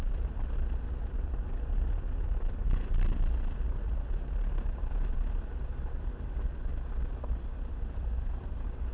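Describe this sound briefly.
Car driving along a narrow lane, heard from inside the cabin.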